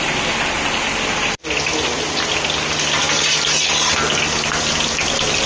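Boondi, small drops of gram-flour batter, sizzling as they deep-fry in hot oil in a wok, with sharp crackles and pops that grow louder in the second half. The sound cuts out for an instant a little under one and a half seconds in.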